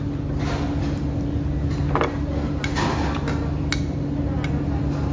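Metal spoon scraping and clicking against a small bowl while eating: a handful of light, scattered clicks over a steady low hum.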